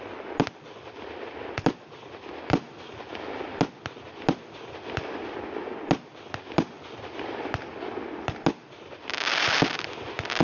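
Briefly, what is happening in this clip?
A 48-shot, 40 mm firework cake firing shot after shot.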